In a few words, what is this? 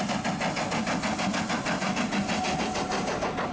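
steam train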